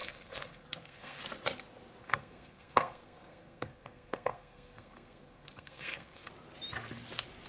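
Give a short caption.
Metal potato masher pressed repeatedly through boiled potatoes, making wet squishing strokes at an irregular pace with sharp clicks in between.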